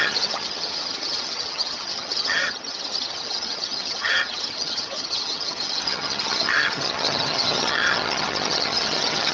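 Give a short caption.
Outdoor bird calls.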